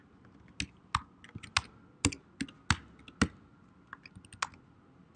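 Typing on a computer keyboard: a run of separate key clicks at an uneven pace, with a couple of short pauses.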